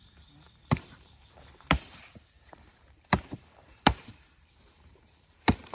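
Six sharp chopping strikes, irregularly spaced about a second apart.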